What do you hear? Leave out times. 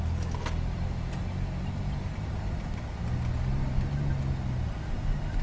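Car driving, heard from inside the cabin: a steady low rumble of engine and tyres on the road.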